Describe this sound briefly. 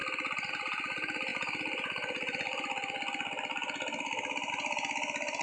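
VST power tiller's single-cylinder diesel engine running steadily under load as the tiller ploughs wet paddy mud, with a fast even chugging.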